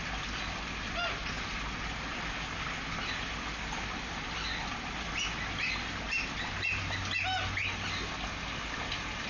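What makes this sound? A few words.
birds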